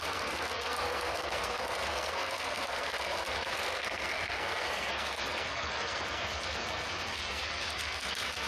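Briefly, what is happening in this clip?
LEGO trains running on plastic LEGO track: a steady mechanical rattle of wheels and gearing.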